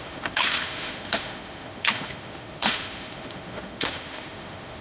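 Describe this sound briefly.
Small axe chopping branches off a dead fallen tree.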